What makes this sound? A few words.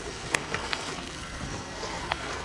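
water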